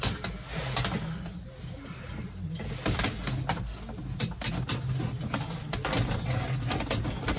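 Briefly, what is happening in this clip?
Red and black wires being worked into a gray wire raceway along a ceiling corner: scattered small clicks and scrapes of handling, over a steady low hum.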